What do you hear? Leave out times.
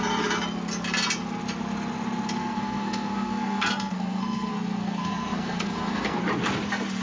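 Propane-fuelled forklift engine running steadily as it pushes a wrecked car.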